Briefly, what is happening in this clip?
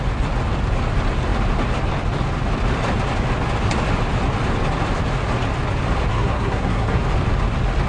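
Steady rain pattering on a window, with a low rumble of freeway traffic underneath.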